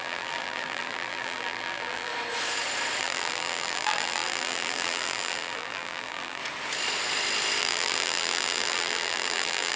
L'Aquila, Piazza Palazzo - 2017-05-29 08-Pzza Palazzo
29 May 2017, 15:00